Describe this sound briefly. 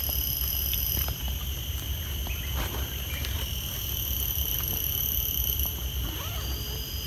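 Tropical forest insect chorus.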